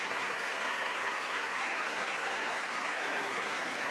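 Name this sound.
applause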